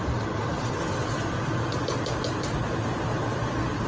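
Steady fan noise with a low hum, from a kitchen vent fan over the stove, with a few light clicks about two seconds in.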